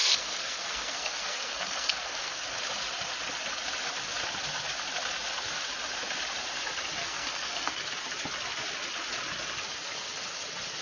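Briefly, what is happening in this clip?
Thin waterfall streaming and splashing down a steep rock face: a steady hiss of falling water.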